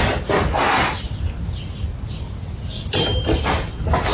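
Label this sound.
tongs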